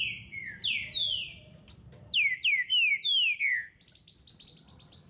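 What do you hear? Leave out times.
Green-winged saltator (trinca-ferro) singing: loud phrases of quick, sharply falling whistled notes.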